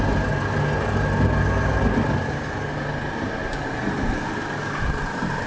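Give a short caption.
Stainless-steel twin-shaft paddle mixer running empty: a steady motor and gearbox hum with a steady high whine over it as the paddles turn.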